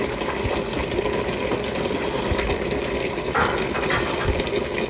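Fish paksiw simmering in an uncovered stockpot, a steady bubbling crackle. A single sharper knock about three and a half seconds in.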